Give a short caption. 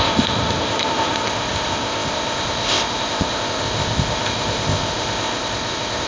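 A golf driver swung and striking a ball off the tee.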